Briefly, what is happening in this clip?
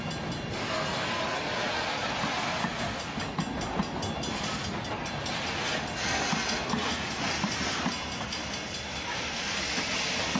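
Freight train cars rolling past at close range: a steady rumble of steel wheels on rail.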